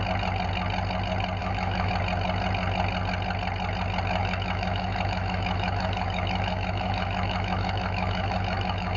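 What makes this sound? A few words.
truck exhaust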